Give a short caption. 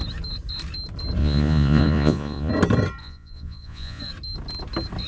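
Sailboat sheet winch being cranked and tailed as a sheet is trimmed, with a repeated ratcheting whir and clicks.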